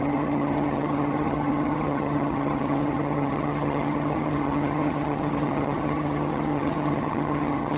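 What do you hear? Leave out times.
Small engine of a homemade rail speeder running steadily as the cart travels along the track, an even drone that holds the same pace throughout.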